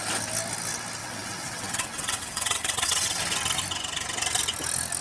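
Diesel tractor engines running steadily, with a few sharp knocks about two to three seconds in.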